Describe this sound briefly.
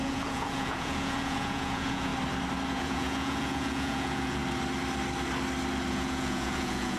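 Diesel engine of a Komatsu D31PX crawler bulldozer running steadily as it pushes wet soil.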